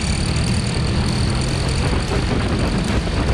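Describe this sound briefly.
Motorcycle engine running at track speed under heavy wind rush on the microphone.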